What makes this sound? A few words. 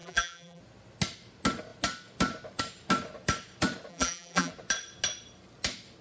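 hammer on anvil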